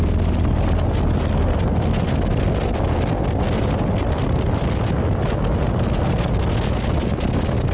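Steady wind rushing over the camera microphone of a motorcycle riding at road speed, with a low rumble of the bike and its tyres on the road underneath.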